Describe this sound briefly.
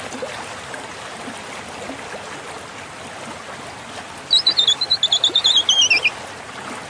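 Small birds chirping over a steady hiss.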